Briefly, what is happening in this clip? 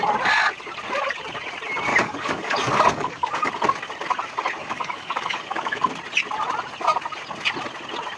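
A flock of chickens clucking and calling continuously, many birds overlapping, with scattered short clicks among the calls.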